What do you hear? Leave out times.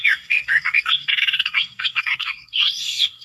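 Bulbuls singing in repeated bursts of quick, bubbly chattering phrases, with a few short rising whistles: a caged decoy bulbul and a wild bird drawn in to it. A steady high insect drone runs underneath.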